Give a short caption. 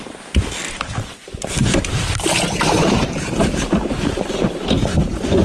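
Handling noise of a body-worn camera being repositioned.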